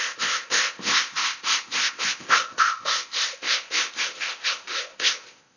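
Sandpaper rubbed by hand in quick back-and-forth strokes, about three a second, over a styrofoam helmet liner to scour off old glue residue. The strokes stop near the end.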